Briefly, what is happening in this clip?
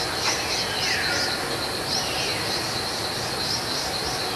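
Steady high-pitched insect chorus with a pulsing trill, over a hiss of outdoor background noise.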